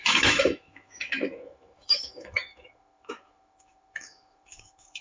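Metal clatter and clinks from a steel hydraulic floor jack being set on the machine's table and moved into place under the gantry: a burst of knocks at the start, a sharp ringing clink about two seconds in, then a few faint scattered ticks.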